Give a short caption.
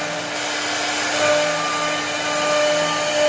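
CNC router spindle running with a steady whine while its bit carves a relief into a wooden door-frame panel.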